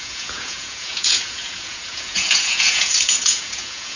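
Soft sounds of handling a soy sauce bottle and measuring spoon: a single sharp click of the bottle's plastic cap about a second in, then a short cluster of light clicks and metallic clinks.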